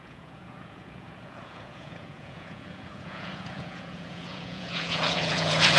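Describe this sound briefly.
Packard Merlin V-12 engine of a P-51 Mustang in a low, fast pass.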